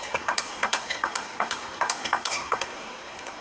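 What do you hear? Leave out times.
Table tennis rally.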